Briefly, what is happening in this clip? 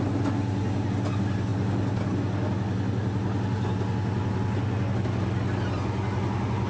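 Class 55 Deltic diesel locomotive 'Royal Scots Grey' with its twin Napier Deltic two-stroke diesel engines running, a steady low drone that holds one pitch throughout.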